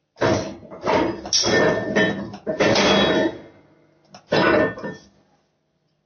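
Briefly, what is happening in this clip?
Steel parts of a strapping-seal (clip) making machine clanking and clinking as it is worked by hand to form a clip. They come in several separate bursts with a metallic ring and pauses between them.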